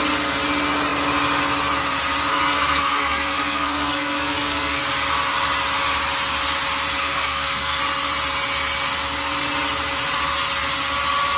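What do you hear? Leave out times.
Electric diamond core drill, water-cooled, running steadily as it bores up into a concrete ceiling slab: an even grinding with a constant motor whine.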